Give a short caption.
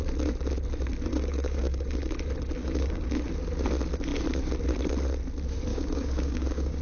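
Steady rumble of wind on the microphone and tyre noise from an electric mountain bike rolling over a gravel track, with scattered brief knocks and rattles.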